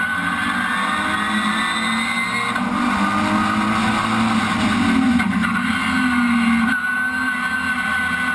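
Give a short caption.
Rallycross car's engine heard on board, running hard and climbing in pitch under acceleration.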